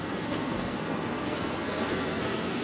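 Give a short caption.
Steady city street noise with a low traffic rumble.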